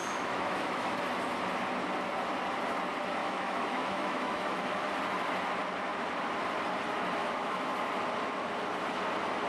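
Steady running noise heard inside an old electric railcar in motion: the rumble of its wheels on the rails and its running gear, with a faint steady whine through it and a brief high squeak just after the start.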